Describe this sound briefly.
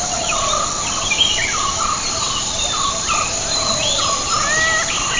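Many forest birds calling over one another in short, swooping notes, over a steady high insect drone.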